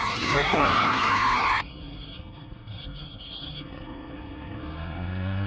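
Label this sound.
motorcycle engine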